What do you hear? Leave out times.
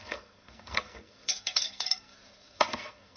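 Steel spatulas tapping and scraping on the stainless-steel cold plate of a rolled ice cream machine, spreading and smoothing a thin layer of ice cream mixture in quick repeated strokes, with a few short pauses.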